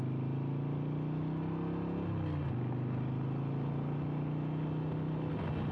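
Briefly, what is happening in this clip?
Harley-Davidson Sportster 48's air-cooled V-twin under way, its pitch climbing steadily as it accelerates.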